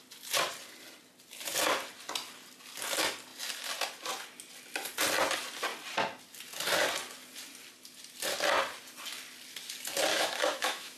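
Kitchen knife chopping a bunch of fresh spinach leaves and stems on a wooden cutting board: crisp knocks of the blade through the leaves onto the board, slow and uneven, about one a second with some quick doubles.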